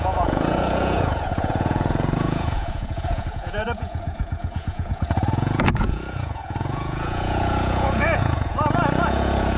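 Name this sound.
dirt bike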